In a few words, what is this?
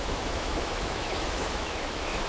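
ocean waves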